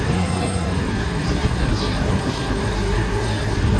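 Steady city street traffic noise: a continuous hum of passing cars.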